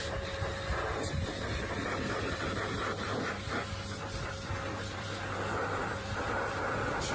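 High-velocity pet dryer blowing a steady rush of air through its hose into a Samoyed's thick coat, with a faint steady tone under the rush.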